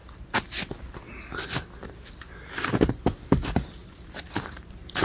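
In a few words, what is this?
crackling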